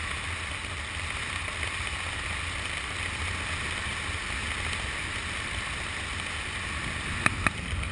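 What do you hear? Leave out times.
Steady wind rushing over the camera's microphone during a descent under an open parachute canopy, with a low rumble.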